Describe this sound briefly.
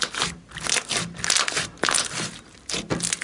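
Hands squeezing, stretching and folding glossy slime, giving irregular runs of sticky clicks and pops.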